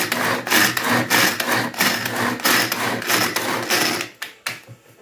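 Tupperware Turbo Chef pull-cord chopper being pulled repeatedly, about two to three pulls a second, its blades spinning through garlic, onion, bell pepper and mint to chop them finer. The pulling stops about four seconds in, followed by a few light knocks.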